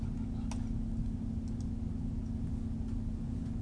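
A steady low hum with a few faint short clicks, about a half and one and a half seconds in.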